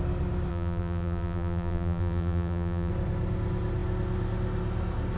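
Telehandler's diesel engine running steadily, heard from inside the cab, with an even, unbroken hum and rumble.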